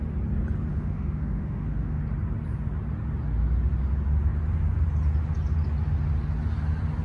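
Low, steady outdoor rumble, a little louder for a few seconds midway.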